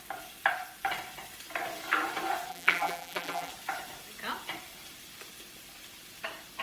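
Wooden spoon stirring diced onion and minced garlic in a hot nonstick skillet, quick scraping strokes two to three a second over the sizzle of frying. The stirring stops about four seconds in, leaving the sizzle, with a couple more strokes near the end.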